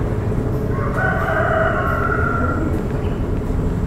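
A rooster crowing once: a single drawn-out call lasting about two seconds, starting about a second in.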